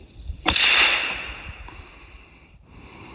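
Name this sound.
rifle shot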